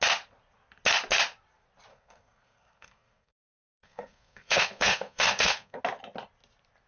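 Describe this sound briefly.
Sharp, loud knocks in irregular clusters of one to five, about fifteen in all, with silence between: work on a small wooden table base.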